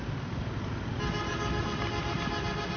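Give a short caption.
Street traffic: cars and motorbikes running past.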